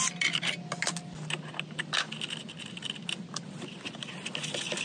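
Bosch cordless drill-driver whirring for a moment at the start as it turns a screw on the belt sander's arm. After that come light clicks and rattles of the screws and metal sanding arm being handled, with one sharper click a little after two seconds.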